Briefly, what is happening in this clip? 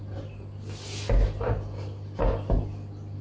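A few light knocks and a short scrape as a wall clock is handled and shifted against a wall, over a low steady hum.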